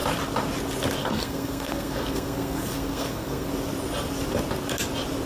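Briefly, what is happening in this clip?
Small plastic spoon stirring and scraping in a plastic candy-kit tray: faint, scattered clicks and taps over a steady low hum.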